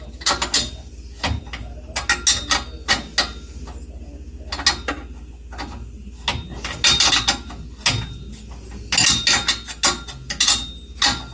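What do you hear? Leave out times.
Ratcheting wrench clicking in short bursts, over and over, as a bolt is worked back and forth.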